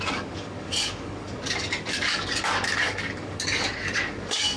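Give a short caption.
Glasses and dishware clinking and clattering, many short knocks and clinks, as glassware is washed and handled at a bar sink, over a steady low hum.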